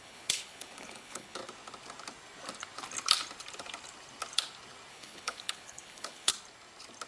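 A cat's paw tapping and scraping at the plastic tank of a room humidifier: irregular light clicks and taps, with a louder, brief knock near the end.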